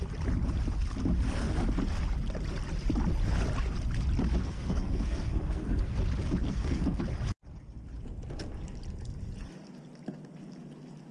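Wind buffeting the microphone and water splashing as a kayak is paddled with a double-bladed paddle. After a sudden cut about seven seconds in, quieter water lapping with the kayak at rest.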